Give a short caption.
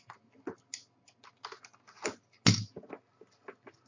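Plastic wrapping crinkling and being torn open on a sealed trading-card box and pack, with clicks and light knocks of the cardboard being handled.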